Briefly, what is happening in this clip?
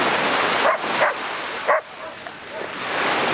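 Small waves washing up on a sandy shore.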